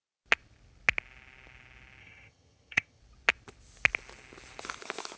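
A few sharp, separate clicks and taps, then soft rustling with small clicks near the end, like fabric and bedding being handled.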